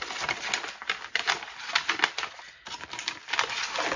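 Crinkling and rustling as a cross-stitch project is handled and moved about in front of the microphone: a steady run of small crackles.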